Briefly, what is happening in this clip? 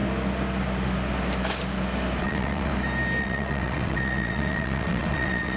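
Construction machinery engine running steadily.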